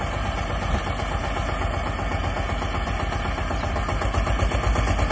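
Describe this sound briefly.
Eicher 242 tractor's diesel engine chugging and a Mahindra Scorpio SUV's engine running under heavy load as the two pull against each other on a tow rope.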